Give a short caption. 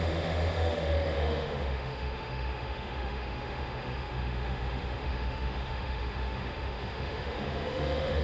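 3DR Solo quadcopter on the ground: two short high beeps.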